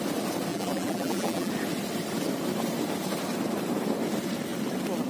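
Steady, noisy rumble of a vehicle travelling along a dirt road, with wind buffeting the microphone.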